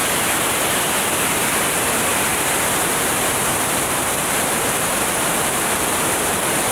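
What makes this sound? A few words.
wind noise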